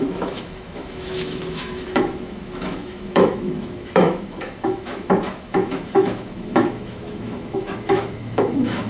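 Putty knife spreading epoxy over a fiberglass cloth patch on a boat hull: irregular scraping strokes and sharp clicks as the blade drags and lifts across the wet cloth.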